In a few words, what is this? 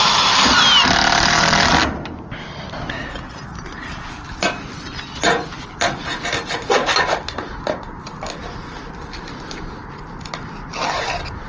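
drill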